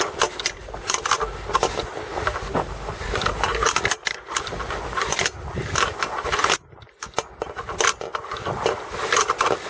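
Irregular rustling and clicking of a handheld camera and light being carried while walking on grass. The sound cuts out for about half a second a little after six and a half seconds in.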